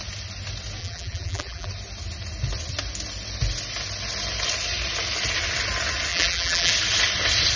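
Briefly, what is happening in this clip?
Onion and garlic sizzling in light oil in a nonstick frying pan, stirred with a spatula that clicks and scrapes against the pan now and then.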